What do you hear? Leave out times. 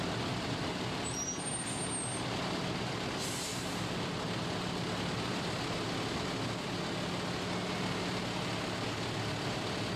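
A convoy of modern farm tractors driving slowly past, their diesel engines running steadily.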